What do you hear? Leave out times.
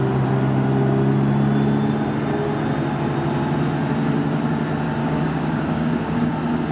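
Class 170 Turbostar diesel multiple unit pulling away from a station platform, its underfloor diesel engines running under power and fading gradually as it draws off.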